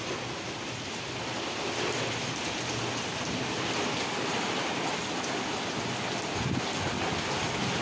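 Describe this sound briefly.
Steady rain falling: an even hiss with scattered ticks of drops.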